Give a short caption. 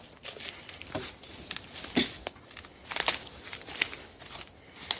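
Dry leaf litter and twigs crackling and rustling under footsteps and hands rummaging on the forest floor: irregular sharp crackles.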